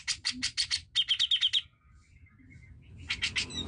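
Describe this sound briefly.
Grey-cheeked bulbul (cucak jenggot) singing in four bursts of fast, rattling trills. A low rumble swells and fades between the third and fourth bursts.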